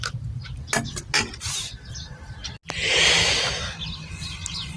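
A metal spoon clinks twice, sharply, against a ceramic plate of chicken curry, with a few lighter taps. Later a soft rush of outdoor air noise lasts about a second.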